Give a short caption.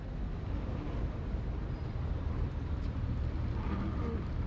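Busy city street ambience: a steady low rumble of traffic and wind, with the voices of passersby.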